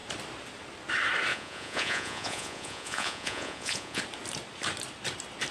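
Hands squeezing and kneading wet white cement paste in a bowl. A short hissing squelch comes about half a second in, then a run of sharp wet clicks and squelches, several a second.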